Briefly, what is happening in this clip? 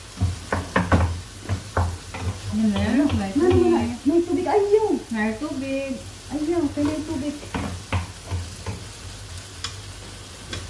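Chicken breast strips sizzling in a frying pan on a gas stove, with a wooden spatula scraping and knocking against the pan as they are stirred.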